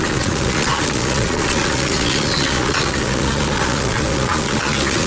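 A card being rubbed over paper to smooth down a freshly glued layer: faint scraping strokes with a few light ticks.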